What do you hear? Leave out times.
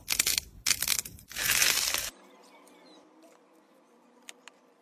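Hands squishing a slime coated in tiny foam beads, giving dense small crackles and pops.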